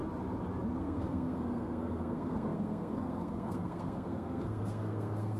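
Toyota Hiace minibus driving, with a steady engine and road drone. A deeper steady hum comes in about four and a half seconds in.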